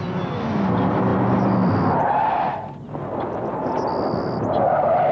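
A car driving, then tires squealing in a skid, with a brief drop in sound about three seconds in.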